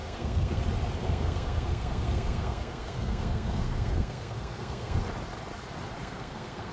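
Wind buffeting the microphone on a moving boat, over a steady rush of water; the low buffeting eases about three and a half seconds in.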